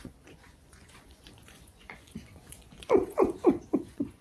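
Soft licking and nibbling as a dog grooms a cat, then about three seconds in a woman laughs: five short falling 'ha's, about four a second.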